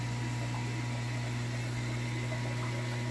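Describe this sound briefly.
Steady low electrical hum with a faint hiss, from the room's running aquarium equipment.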